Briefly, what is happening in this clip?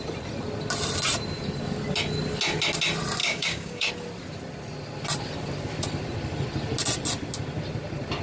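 Stick (shielded metal arc) welding on a steel swing arm: the electrode arc hissing and crackling steadily, with clusters of sharp spitting pops.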